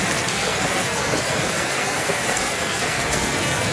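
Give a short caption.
Heavy rain falling steadily, with low rolling thunder that swells and fades a few times underneath.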